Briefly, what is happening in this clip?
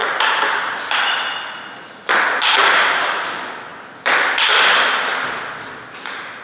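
Table tennis ball clicking sharply off the table and rackets in fast rallies, each hit ringing briefly in an echoing hall, with short pauses between points.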